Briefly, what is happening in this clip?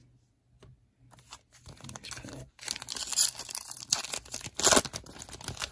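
Foil wrapper of a 2021 Panini Prestige football card pack being crinkled and torn open by hand.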